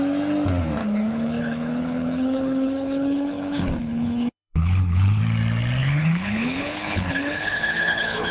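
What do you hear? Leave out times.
BMW 1 Series hatchback doing a burnout: the engine revs up and is held high while the spinning rear tyres give a steady high squeal.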